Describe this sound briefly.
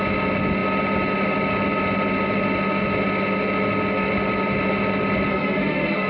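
J/111 sailboat's inboard engine running at a steady speed under way, a constant drone with a strong hum.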